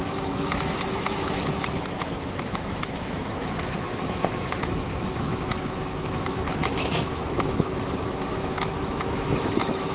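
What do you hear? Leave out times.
An electric bike rolling along a paved path.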